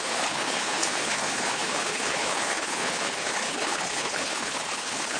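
Hailstones falling steadily on a patio and a glass tabletop: a dense, even hiss of many small hits.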